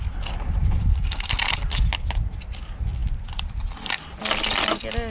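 Small clicks and light rattles of pliers and a crankbait's treble hooks as the lure is worked out of a largemouth bass's mouth, over a steady low rumble.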